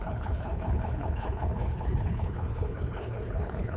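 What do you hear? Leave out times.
Heavy diesel truck engine running steadily as the loaded flatbed moves slowly.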